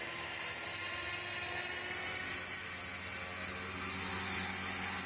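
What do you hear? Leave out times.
Hausler SE V2 electric RC helicopter spooling up.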